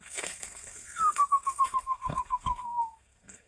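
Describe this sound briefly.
A door or gate hinge squeaking in a stuttering, falling tone as it swings.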